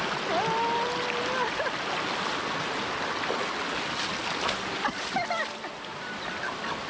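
Steady rush of fast-flowing water in a rain-fed stream.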